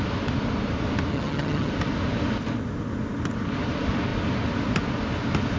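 Wind rumbling on the microphone as a steady low noise, with a few faint clicks scattered through.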